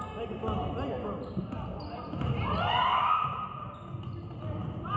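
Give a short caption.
A basketball bouncing on a hardwood gym floor, with indistinct voices of spectators and players calling and talking throughout, echoing in a large gym.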